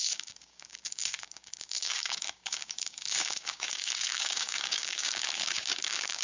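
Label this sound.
card pack wrapper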